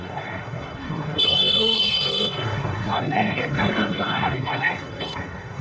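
A vehicle horn gives one steady toot lasting about a second, the loudest sound here, then a brief second toot near the end. Street voices continue around it.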